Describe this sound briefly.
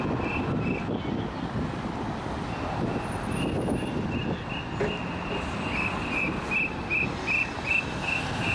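Road traffic at a busy city junction.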